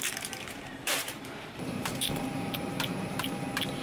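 Plastic protein-bar wrappers crinkling as they are handled, with one louder crackle about a second in. From about two seconds in, a steady hum with faint whining tones takes over.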